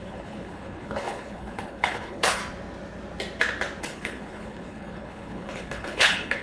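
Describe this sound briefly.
Irregular plastic clicks and snaps as AA batteries are loaded into a Sky Viper v2900 Pro drone's radio controller and its battery compartment is handled.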